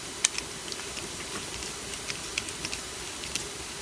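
Small screwdriver turning a tiny screw into the plastic chassis of a Sphero SPRK+ robot: faint, irregular ticks and clicks, with one sharper click about half a second in, over a low steady hum.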